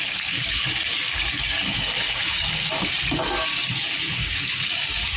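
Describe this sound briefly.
Chicken heads and pork pieces deep-frying in hot oil: a loud, steady sizzle.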